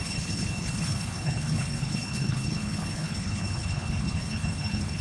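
Steady low rumble with a thin, constant high-pitched whine over it, unchanging throughout.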